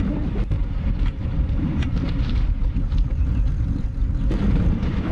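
Loud low rumble of a homemade pedal-powered cycle car ridden fast on an asphalt road, heard through a camera mounted on its front: road and frame rattle with wind buffeting the microphone, and a few sharp clicks.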